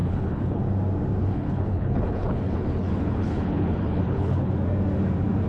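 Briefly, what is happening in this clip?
Electric go-kart driving on the track, heard from the driver's seat: a steady low rumble of motor and tyres, with a few short clicks.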